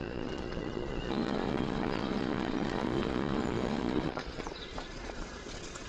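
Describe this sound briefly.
Mountain bike riding along a park path and a muddy woodland trail.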